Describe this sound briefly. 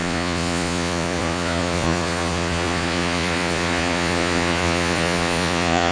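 Coach bus diesel engine running as the bus drives slowly past at close range, a steady low engine sound throughout.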